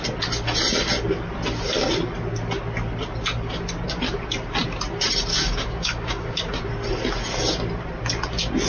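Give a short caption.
A person slurping and eating cold buckwheat noodles (naengmyeon) from a stainless steel bowl. Several noisy slurps are heard, with many small clicks of metal chopsticks against the bowl, over a steady low hum.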